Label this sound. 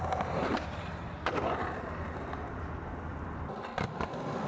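skateboard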